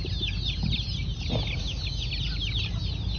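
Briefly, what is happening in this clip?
A flock of young KUB kampung chickens peeping without a break, many short, high, falling chirps overlapping one another as they feed.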